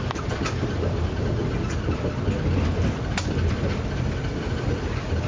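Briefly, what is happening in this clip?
TEM2 diesel shunting locomotive running along the track, heard from the cab: a steady diesel engine rumble under the noise of the wheels on the rails, with scattered sharp clicks as the wheels cross rail joints.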